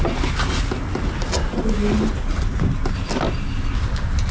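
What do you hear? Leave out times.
Light clicks and knocks of small items being handled on a cluttered sale table.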